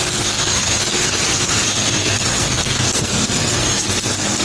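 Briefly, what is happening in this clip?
Pork sizzling on an electric grill plate: a steady hiss.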